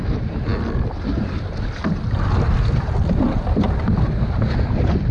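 Strong wind buffeting the microphone over choppy open water, with short irregular splashes of waves against the small wooden boat's hull.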